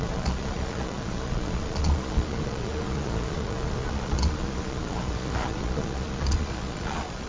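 Computer mouse button clicks, four sharp clicks a couple of seconds apart, over a faint steady electrical hum.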